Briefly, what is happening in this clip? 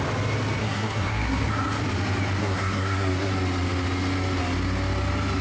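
Heavy diesel earthmoving machinery running under load, its engine revs rising and falling.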